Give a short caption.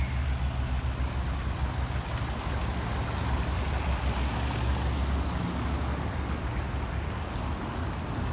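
Outdoor street ambience: a steady low rumble with an even hiss over it.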